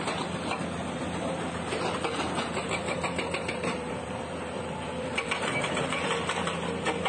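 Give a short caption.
Caterpillar 320D hydraulic excavator's diesel engine running steadily while the machine digs, with a fast, even pulse to its sound.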